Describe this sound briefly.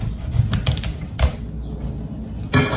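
Kitchen knife cutting through blue crab shells on a wooden cutting board: a run of irregular crunching clicks and cracks.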